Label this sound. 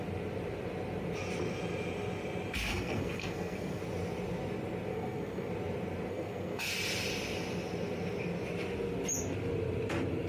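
toilet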